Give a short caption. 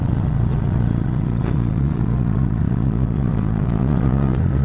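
Engine of a 125cc Sinnis Outlaw motorcycle running steadily at low road speed as it is ridden, heard from the rider's position.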